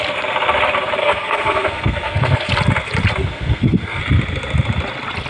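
Hand paddle stroking through lake water beside a small boat, splashing and trickling off the blade, with irregular low thumps.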